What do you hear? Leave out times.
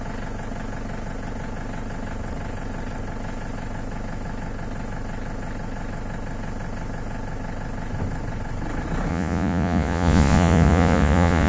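A motor vehicle engine running.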